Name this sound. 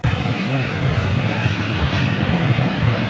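traffic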